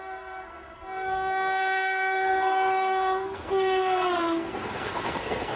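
Train air horn sounding a long blast of about two and a half seconds, then a shorter second blast whose pitch sags as it ends. A rushing noise follows near the end.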